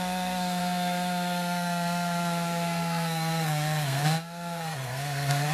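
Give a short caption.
Oleo-Mac 52 cc two-stroke chainsaw with .325 chain revving up to full throttle and cutting through a thick log.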